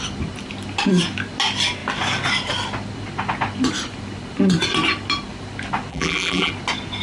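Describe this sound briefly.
Metal spoons scraping and clinking against bowls as two people eat, in irregular short strokes.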